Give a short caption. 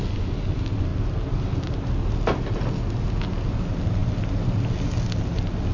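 Food sizzling on a flat-top griddle.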